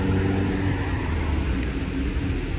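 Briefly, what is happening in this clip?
Street traffic.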